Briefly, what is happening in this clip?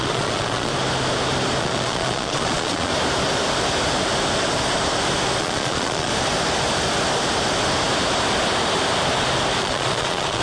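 Steady, loud rush of airflow over an outside-mounted camera on a propeller aerobatic aircraft in flight.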